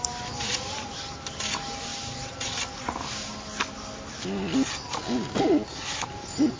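Green tomatoes being cut on a boti, a curved blade fixed upright on a wooden base: a series of short, crisp cutting clicks at an uneven pace. Animal calls waver in the background, mostly in the second half.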